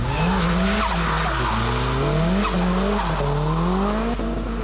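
Nissan S14A's turbocharged SR20DET four-cylinder revving up and down about four times as the car drifts, over the noise of its tyres sliding on wet tarmac.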